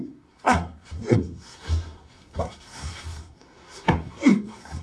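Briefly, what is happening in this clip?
A man's voice making about a dozen short wordless vocal noises in quick succession, with breathy hisses between some of them.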